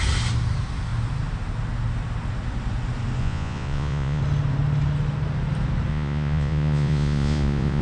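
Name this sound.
vehicle engine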